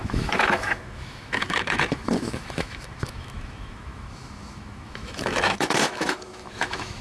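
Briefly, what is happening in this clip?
Irregular handling noise close to the microphone: clicks, knocks and rustles of a plastic package and tools being handled, and of the head-worn camera being knocked about as it is repositioned.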